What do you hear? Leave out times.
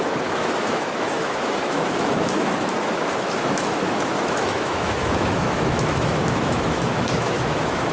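Gentle rain falling steadily: an even hiss with scattered sharp drop ticks.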